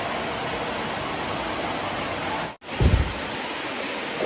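Steady rush of running water in a bathhouse cold bath. About three seconds in, after a short break, there is a brief low thump.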